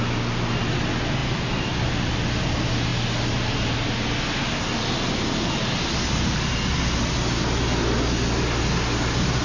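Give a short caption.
High-pressure wand at a self-serve car wash spraying water onto a car's wheel and body: a loud, steady hiss of spray over a steady low hum.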